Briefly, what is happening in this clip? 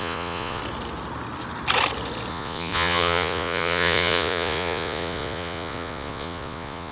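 Brushless electric RC monster truck (Traxxas Stampede 4x4) running on asphalt.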